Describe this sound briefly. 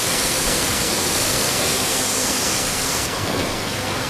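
Steady hiss of workshop background noise.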